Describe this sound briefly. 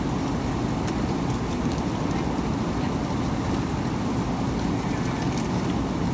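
Steady low rush of jet airliner cabin noise.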